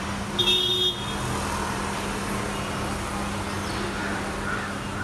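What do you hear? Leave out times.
Street traffic noise over a steady low hum.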